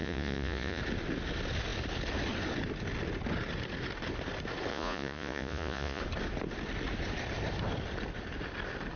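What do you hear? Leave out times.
Skis sliding and scraping over packed, groomed snow at speed, mixed with wind buffeting the microphone.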